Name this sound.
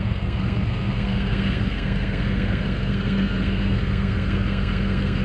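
gas pump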